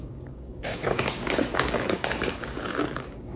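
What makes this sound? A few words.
crinkling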